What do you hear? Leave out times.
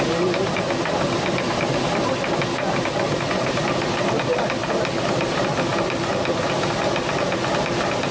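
Traditional water-powered stone mill (ghatta) running: the upper millstone turns with a steady rushing, grinding noise. Over it, the wooden feeder shoe under the grain hopper clatters in a fast, even rhythm against the turning stone.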